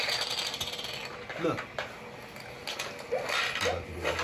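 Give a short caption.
LeapFrog Pick Up and Count toy vacuum pushed over a wooden floor.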